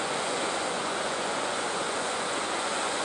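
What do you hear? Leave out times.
Surf breaking and washing up the beach.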